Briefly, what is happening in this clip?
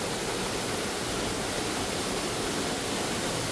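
Steady rush of a small waterfall splashing into a rock pool.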